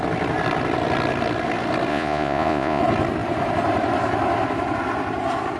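An aircraft flying low overhead: a loud, steady engine drone with a fast low flutter beneath it, easing off near the end.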